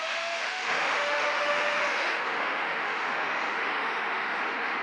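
Audience applauding, swelling about a second in and then holding steady.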